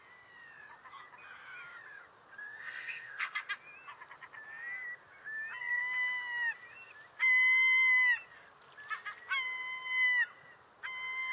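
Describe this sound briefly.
Gulls calling repeatedly.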